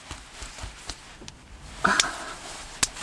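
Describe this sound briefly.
Hands patting skincare into the face.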